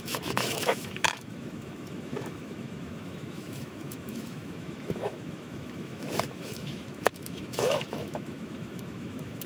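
Kitchen knife cutting an onion on a plastic cutting board and the onion's papery skin being peeled: scattered short scrapes and clicks, one sharp click about seven seconds in, over a steady background noise.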